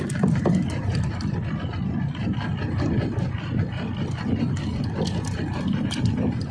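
Suzuki outboard motor running steadily at idle, with scattered light clicks and rattles over it.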